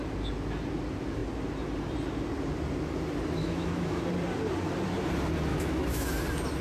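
Bus diesel engine idling with a steady low rumble that grows stronger about two and a half seconds in. A brief hiss of air comes about five and a half seconds in.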